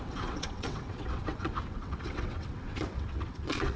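Hand tools working on a car, making a series of irregular clicks and knocks against metal over a low steady hum; the loudest knocks come in a quick cluster near the end.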